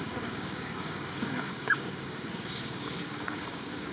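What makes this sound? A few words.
animal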